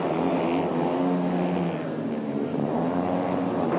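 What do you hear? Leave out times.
Several speedway motorcycles racing, their single-cylinder engines running at high revs. The engine notes keep rising and falling in pitch.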